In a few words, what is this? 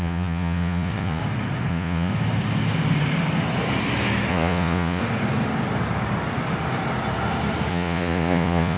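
vehicle engine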